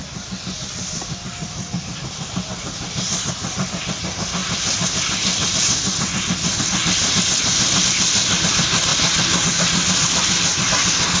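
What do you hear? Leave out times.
Steam locomotive working past with a train of coaches, its exhaust and steam hissing over the rolling of the carriages.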